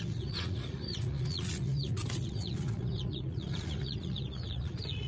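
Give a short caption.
A boxful of baby chicks peeping nonstop.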